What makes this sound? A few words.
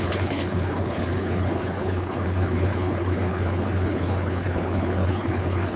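hum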